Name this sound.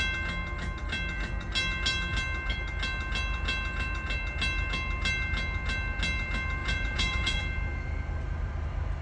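crossing bell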